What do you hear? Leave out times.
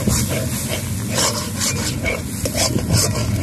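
A metal spatula scraping and stirring thick masala paste around a large kadai, with the paste sizzling in hot oil.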